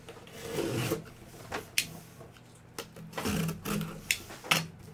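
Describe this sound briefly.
A shrink-wrapped cardboard box being handled and opened: irregular rustling, scraping and light knocks of wrapper and cardboard.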